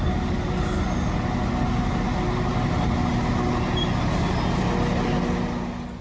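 Northern Class 195 diesel multiple unit arriving at a station platform, its diesel engines running with a steady hum over wheel and rail noise. The sound fades shortly before the end.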